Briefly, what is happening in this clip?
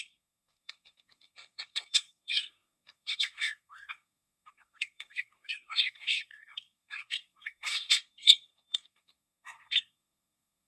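Budgerigar chattering and warbling: a string of short chirps and squawky notes with brief pauses.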